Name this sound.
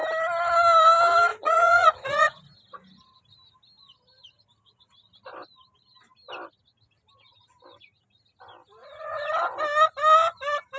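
chicken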